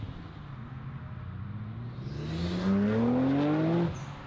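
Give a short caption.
One sports car after another accelerating hard, each engine revving up steeply through the gears with a brief drop in pitch at every shift, the cars cut together back to back.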